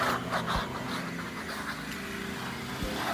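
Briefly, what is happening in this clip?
A BMW 5 Series sedan's engine revving up and down as the car slides sideways through snow with its rear wheels spinning.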